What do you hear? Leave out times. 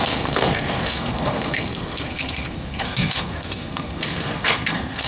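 Copper windings being pried and pulled out of an electric motor's steel stator with channel-lock pliers.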